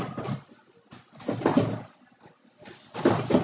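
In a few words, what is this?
voices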